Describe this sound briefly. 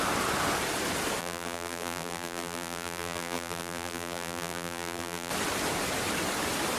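Steady rush of creek water, an even hiss with no separate events, its tone shifting slightly a few times.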